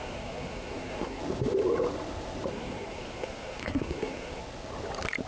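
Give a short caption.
Muffled water sounds of a camera held underwater while snorkeling: sloshing and gurgling around the camera.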